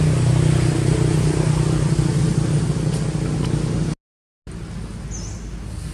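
A motor vehicle's engine running with a steady low hum, which cuts off abruptly about three and a half seconds in. After a brief silence, a quieter outdoor background with a single short high chirp.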